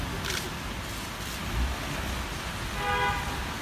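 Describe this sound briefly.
Steady low rumble of a coach's engine idling.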